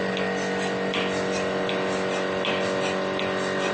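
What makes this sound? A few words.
milking machine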